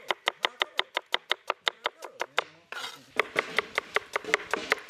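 Kitchen knife slicing red onion on a wooden chopping board: quick, even knocks of the blade on the board, about seven a second. After a short pause about three seconds in, the chopping resumes less evenly.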